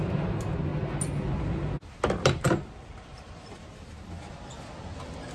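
A steady low hum stops abruptly about one and a half seconds in. A few sharp clicks and knocks follow, as metal hand tools and a spark plug are handled in the engine bay.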